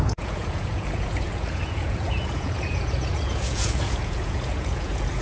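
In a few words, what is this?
water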